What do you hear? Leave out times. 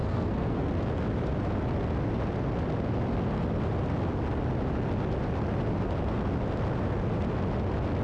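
A biplane's engine and propeller drone steadily in flight, mixed with rushing wind on a tail-mounted camera; loud and unchanging throughout.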